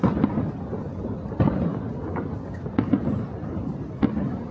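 Aerial fireworks going off: several sharp booms at irregular intervals over a continuous low rumble.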